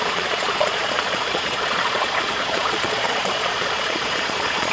埔里鎮成功里, Taiwan - Cicada and stream sounds
Cicada and stream sounds
Zoom H2n MS+XY